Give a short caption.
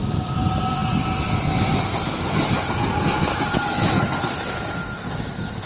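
Sangritana regional train passing through the station: a rumble of wheels on the rails with a steady whine on top.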